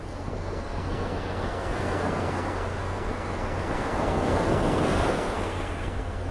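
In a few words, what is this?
ocean waves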